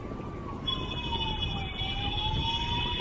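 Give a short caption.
Emergency vehicle siren.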